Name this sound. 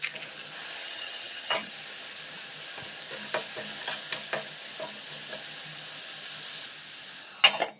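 frying pan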